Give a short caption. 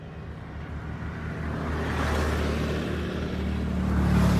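A motor vehicle going by.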